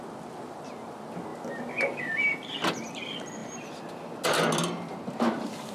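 Birds chirping over a quiet background, with a couple of light clicks. About four and a half seconds in comes a loud metal clunk as the gas grill's lid is opened, followed by two smaller knocks.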